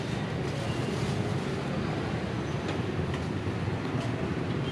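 Steady din of street traffic with motorbike engines, with a few faint light clicks.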